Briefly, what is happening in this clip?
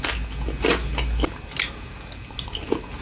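Close-up crunching bites and chewing of a deep-fried sushi roll with a crisp crumb crust, irregular crisp crunches throughout.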